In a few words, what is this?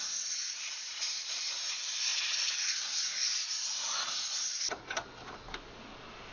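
hiss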